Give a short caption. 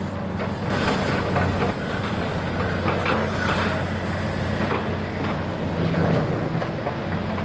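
Hydraulic excavators' diesel engines running steadily under load while their steel buckets scoop and scrape broken concrete rubble, the chunks clattering and knocking irregularly.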